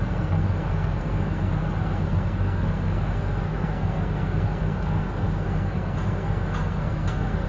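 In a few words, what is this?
wire fence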